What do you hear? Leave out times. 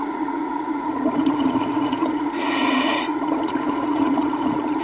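Scuba diver breathing through a regulator underwater.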